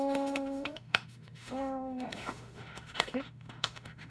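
A voice humming two held, flat notes, the second a little lower and shorter, while thin card is folded and creased by hand with sharp clicks and crinkles, one louder snap just after the first note.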